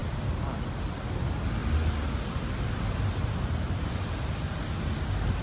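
Steady outdoor background noise, mostly a low rumble, with a brief faint high chirp about three seconds in.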